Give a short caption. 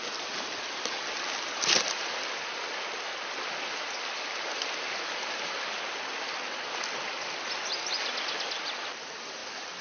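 River water rushing steadily.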